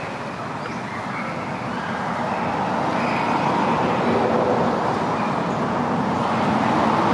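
Outdoor background noise: a steady rushing sound that swells about one and a half to two and a half seconds in, with a few faint short high calls.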